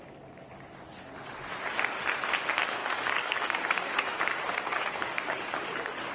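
Audience applauding: the clapping swells about a second in and stays dense, with a few louder single claps standing out.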